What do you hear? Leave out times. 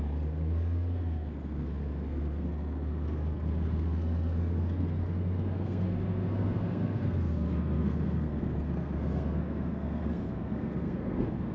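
Road and engine noise of a car driving, heard from inside the cabin.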